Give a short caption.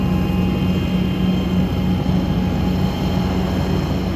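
Twin Rolls-Royce AE 3007 turbofans of an Embraer ERJ-145 running at taxi power: a steady high turbine whine over a hum.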